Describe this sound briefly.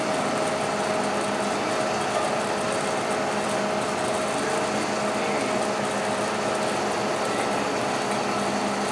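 TOS SU125 heavy engine lathe running, its motor and headstock gearing giving a steady hum with a gear whine.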